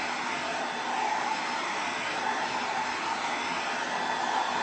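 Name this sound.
hair dryer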